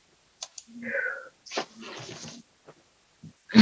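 Mostly quiet, with a few faint clicks and brief murmurs, then two loud, sudden knocks close together near the end.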